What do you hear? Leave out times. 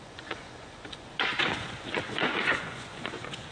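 Two bull elk sparring with their antlers locked: antler clacking and rattling against antler, in clusters of sharp clicks with quieter spells between.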